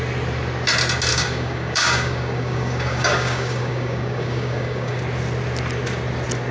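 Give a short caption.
A few scattered clinks and knocks of steel plates and a wooden chopping board being handled.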